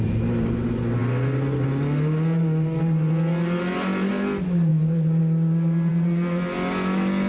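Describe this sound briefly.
Opel Kadett race car's engine heard from inside the cabin at racing speed, its revs climbing and dropping sharply several times through gear changes and braking for corners, over steady road and tyre noise.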